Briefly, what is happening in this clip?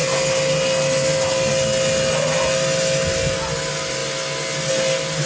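Sun Joe 3200 electric pressure washer running steadily under load, its motor and pump making a constant whine, with water spray hissing under a Ridgid 18-inch surface cleaner as it is pushed over concrete.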